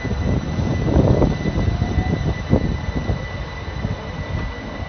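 c2c Class 357 Electrostar electric train moving past the platform, its wheels rumbling with a run of clattering knocks over the rail joints, loudest between about one and three seconds in.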